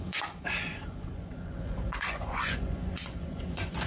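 Aluminium ring-pull lid being peeled off a clear plastic food can: a series of sharp metallic clicks and cracks with short scraping tears between them as the seal gives way.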